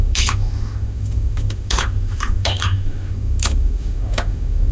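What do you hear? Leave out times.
Computer mouse clicks and keyboard key presses: about twenty short, sharp clicks at irregular intervals over a low steady hum.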